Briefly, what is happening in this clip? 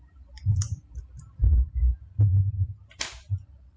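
Irregular dull low thumps picked up by the microphone, about a dozen of them.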